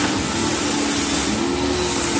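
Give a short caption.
Greenworks 1700-PSI electric pressure washer running: its electric motor and pump give a steady hum under the hiss of the turbo nozzle's spray hitting concrete.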